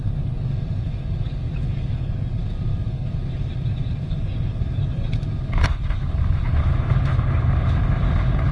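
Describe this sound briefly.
Airliner cabin noise on final approach: steady low engine and airflow rumble.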